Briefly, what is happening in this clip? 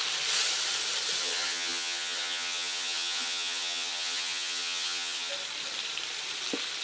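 Lote fish (Bombay duck) frying in oil in a metal wok with a steady sizzle, the fish's own water already cooked off, while a metal spatula stirs and turns the pieces with light scraping ticks.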